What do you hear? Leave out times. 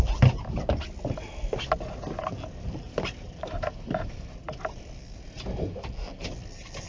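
Fishing reel clicking and ticking irregularly as a hooked leerfish is fought on a bent rod, over a steady low rumble.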